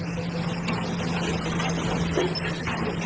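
Hydraulic excavator's diesel engine running steadily.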